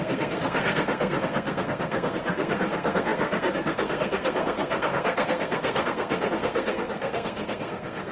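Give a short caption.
Steam locomotive, LNER K1 class No. 62005, working hard as it hauls a train past, with fast, rhythmic exhaust beats and rail noise.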